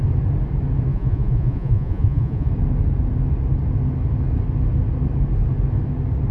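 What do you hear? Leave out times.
Steady low rumble of a car on the move, engine and road noise, with two faint clicks.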